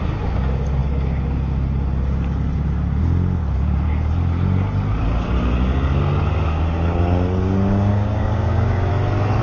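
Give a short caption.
Honda motorcycle engine running as the bike rides through city traffic.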